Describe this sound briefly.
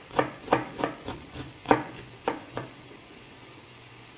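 Chef's knife dicing an onion on a bamboo cutting board.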